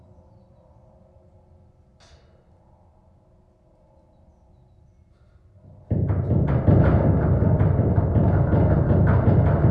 playing a wire fence in Macka park.
20 February, ~14:00